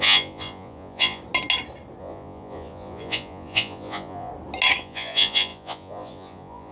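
Metal spoon and fork clinking and scraping against a plate while eating: about a dozen sharp clinks at uneven intervals, some in quick pairs.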